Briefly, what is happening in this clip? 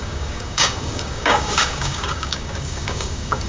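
Plastic parts of a Lego Technic garbage truck model clicking and clattering as it is worked by hand.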